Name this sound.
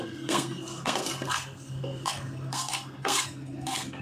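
spoon and pot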